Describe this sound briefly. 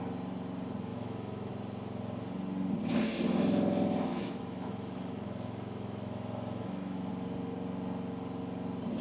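AGT WH12R mini excavator engine running steadily while the joystick controls are worked.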